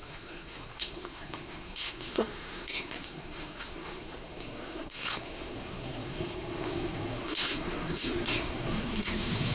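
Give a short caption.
Small metal spoons clicking and scraping irregularly against ceramic plates as they scoop up chatpate.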